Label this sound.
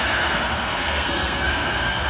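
jet engine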